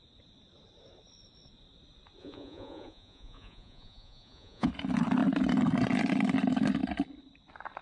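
Steady high trill of crickets at night over faint rustling. About four and a half seconds in, a sudden loud, rough sound breaks in, lasts about two seconds and cuts off.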